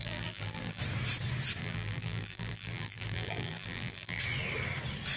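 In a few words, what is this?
potato peeling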